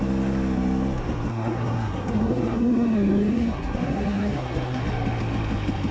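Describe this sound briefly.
Off-road vehicle's engine running under load on a dirt trail, its pitch climbing, falling back and wavering several times as the throttle opens and closes.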